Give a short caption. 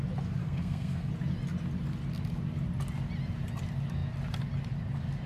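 Boat engine running with a steady low drone, heard on board and heavily bass-boosted in the recording.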